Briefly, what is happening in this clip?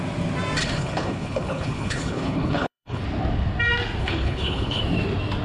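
Street traffic with horns honking, mixed with metal ladles and spatulas clanking and scraping on a large flat tawa.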